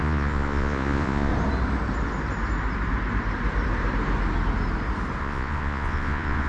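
Steady rush of road traffic with a low rumble underneath.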